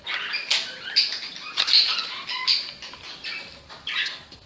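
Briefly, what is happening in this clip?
A hand rubbing and squeezing flour into a soft buttery dough in a glazed earthenware bowl.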